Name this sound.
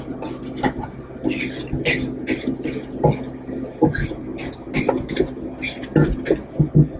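spatula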